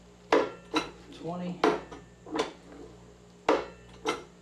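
JD Squared Model 32 manual tube bender being worked stroke by stroke to bend 1.5-inch steel tubing: six sharp metal clanks, roughly in pairs, from the lever, pin and catch. A man's voice calls out the bend angle once in the middle.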